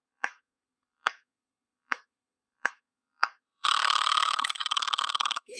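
Bubbles of a silicone pop-it fidget toy being pressed by a finger, one at a time: five short pops about two-thirds of a second apart. They are followed by a loud, steady high sound lasting under two seconds.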